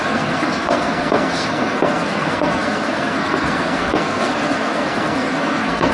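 Chalk writing on a chalkboard: about seven sharp taps as strokes and letters are started, spread unevenly, with faint scratching between them.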